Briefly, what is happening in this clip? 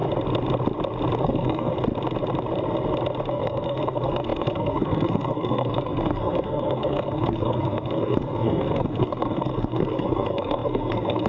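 Adventure motorcycle riding along a gravel road: a steady mix of engine and road noise, even in pace with no marked revving or gear changes.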